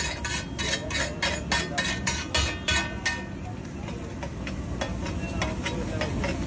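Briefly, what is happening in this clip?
Metal spatula chopping and scraping egg bhurji on a large flat tawa griddle.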